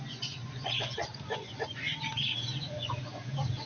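Domestic chickens clucking in short, scattered calls, over a steady low hum, with a few short clicks about a second in.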